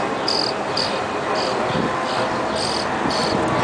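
A cricket chirping in short, high, evenly pitched chirps, about two a second, over steady background noise.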